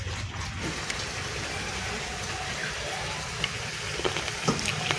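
Curry gravy bubbling in an iron kadhai over a wood fire: a steady, soft, rain-like hiss and crackle, with a few light clicks in the second half.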